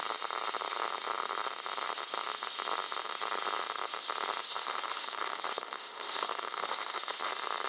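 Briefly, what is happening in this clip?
Semi-automatic MIG/MAG welding arc burning continuously, 1.6 mm wire being laid into 3 mm steel: a steady hiss thick with fine crackling.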